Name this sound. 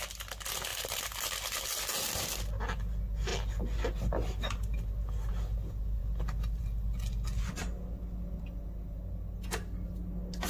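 knife and toaster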